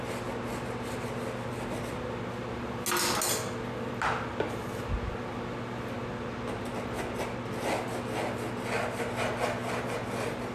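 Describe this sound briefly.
A small cake-decorating spatula scraping and rubbing faintly as it spreads whipped cream onto the side of a cake.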